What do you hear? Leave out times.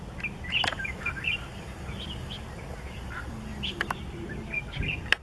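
Birds chirping busily, many short calls overlapping, over a steady low rumble.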